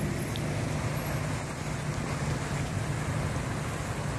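Steady traffic rumble from idling trucks and vehicles held in a jam, with an even rushing noise over it.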